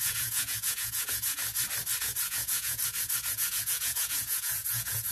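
Abrasive-covered fret crowning tool rubbed fast back and forth along a guitar's metal frets: an even sanding rasp at about six or seven strokes a second.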